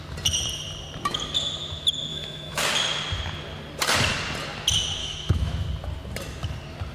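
Badminton rally: sharp racket hits on the shuttlecock about once a second, with short high squeaks of court shoes on the wooden floor, echoing in a large sports hall.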